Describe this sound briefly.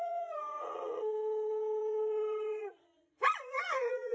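Golden retriever howling with a toy held in its mouth.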